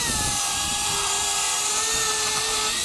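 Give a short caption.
Portable table saw running and ripping a length of 1x6 primed finger-jointed pine: a steady motor whine.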